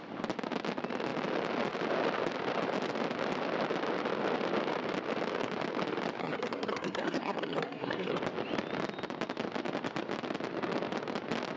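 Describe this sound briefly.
Fireworks display: a dense, continuous crackle of many small pops and bangs, starting suddenly.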